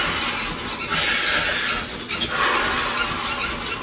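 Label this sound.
breathing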